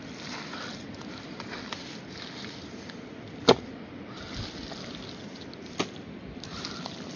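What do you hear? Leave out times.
Wet mud-and-straw plaster being scooped and pressed by hand, soft wet handling sounds with scattered sharp clicks and knocks.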